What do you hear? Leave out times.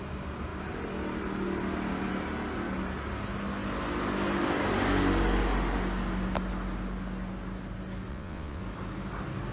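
Engine hum of passing road traffic.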